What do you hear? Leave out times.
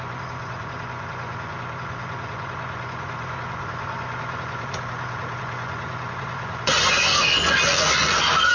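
Engines of heavy equipment running.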